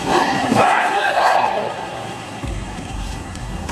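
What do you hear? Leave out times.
Two loud yells (kihap) from taekwondo fighters sparring. Each starts sharply.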